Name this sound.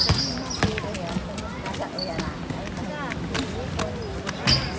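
basketball game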